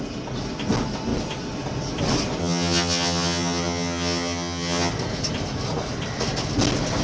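Tram rolling over street-track rails through a junction: a steady rumble from the wheels, broken by irregular sharp clicks and knocks as they cross the switches and rail crossings.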